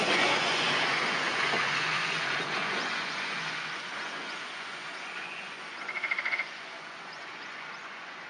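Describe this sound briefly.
A vehicle passes by.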